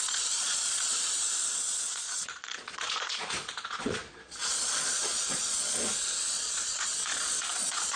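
Aerosol spray can of plastic primer spraying in two long bursts: a steady high hiss, a break of about two seconds with a few scattered clicks, then the hiss again, cutting off just before the end.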